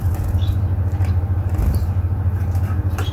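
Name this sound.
finch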